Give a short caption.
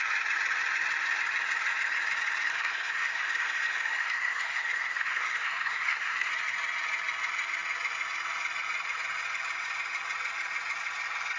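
HO-scale model freight cars rolling past on the track: a steady wheel-on-rail rattle and clatter that slowly fades. Beneath it runs the diesel engine sound from the leading GE ES44AH locomotive's DCC sound decoder.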